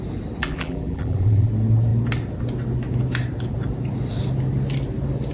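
Small plastic camera mounting parts and accessories clicking and tapping as they are handled and set down on a table, about half a dozen sharp clicks. A low steady hum comes in about a second in and runs under them until near the end.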